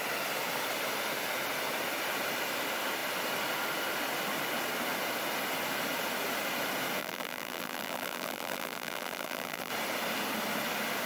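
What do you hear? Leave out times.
Alstom Citadis tram passing close.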